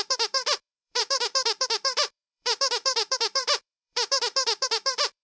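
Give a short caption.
Dog squeaky toy being squeezed over and over, in quick runs of several squeaks.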